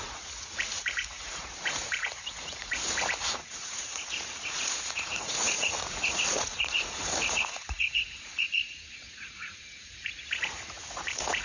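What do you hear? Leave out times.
Small birds chirping in short repeated notes, with faint rustling of tall grass and weeds being walked through.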